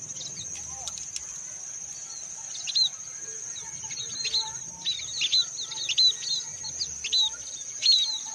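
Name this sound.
birds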